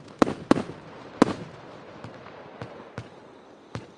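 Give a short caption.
Pyroworx Flashpoint 30 mm 100-shot compound barrage firing.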